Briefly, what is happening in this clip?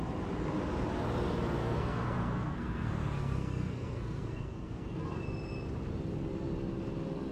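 Road traffic: car and motorcycle engines passing close by one after another over steady road noise.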